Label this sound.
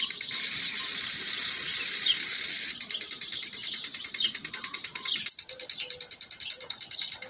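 outdoor ambience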